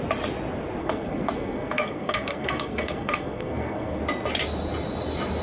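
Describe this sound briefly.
Steel cooking utensils clinking: a spoon tapping and scraping against a metal pan and bowl in a quick irregular run of light clinks.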